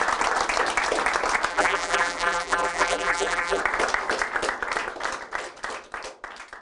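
Small audience applauding, a dense patter of many hands clapping that thins out and dies away near the end.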